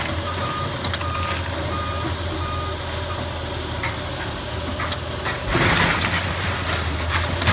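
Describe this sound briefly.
CAT hydraulic excavator's diesel engine running while its bucket tears apart a building, with repeated crashes and scraping of sheet-metal roofing, wood and debris.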